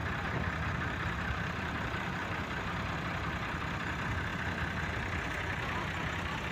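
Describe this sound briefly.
Diesel tractor engines running steadily at idle.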